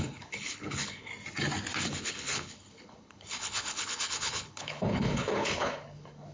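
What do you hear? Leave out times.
Soft brush scrubbing back and forth over the solder side of a printed circuit board to clean it with alcohol, in bursts of quick scratchy strokes.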